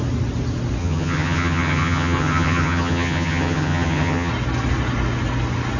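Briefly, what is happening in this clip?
A steady low rumble.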